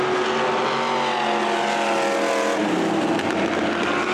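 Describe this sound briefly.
Engines of several demo cars racing around an oval, repeatedly revving up and easing off in rising and falling sweeps as they pass one another.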